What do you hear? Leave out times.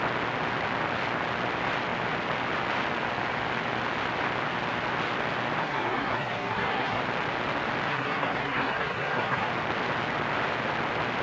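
AM radio receiver tuned to 1490 kHz giving a steady rushing static hiss, with no programme audible above it: the distant station's signal has faded into the noise.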